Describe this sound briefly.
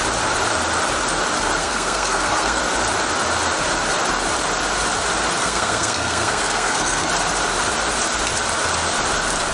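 Heavy downpour: a steady, even hiss of rain falling on the yard and splashing on the wet ramp at the workshop door.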